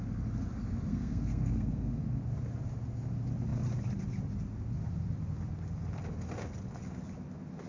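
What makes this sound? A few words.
vehicle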